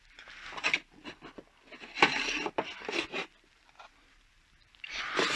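A plastic lead-bending tool scraping along the edge of a thin aluminium sheet, pushed along it to fold the sheet over. There are three passes: about half a second in, around two and a half seconds in, and near the end.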